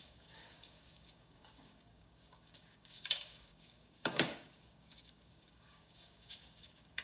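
Hand tools under the hood, a wrench clinking against metal: a sharp clink about three seconds in, a heavier clank a second later, and a couple of light clicks near the end.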